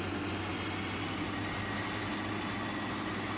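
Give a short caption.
Forage harvester and tractor engines running steadily at work while maize is chopped and blown into a trailer. The sound is a constant engine drone with a faint high whine over it.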